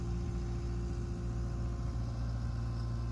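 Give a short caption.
2017 ASV RT-120 Forestry compact track loader's diesel engine running.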